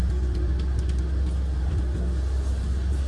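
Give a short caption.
Kobelco amphibious excavator's diesel engine running steadily as a deep, even drone while the arm digs through reeds, with a few faint clicks scattered through it.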